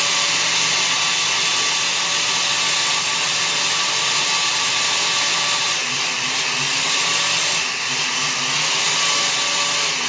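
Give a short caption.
Countertop blender motor running with the button held down, grinding a large piece of tomato into the sauce.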